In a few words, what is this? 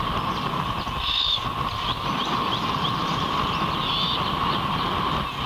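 owl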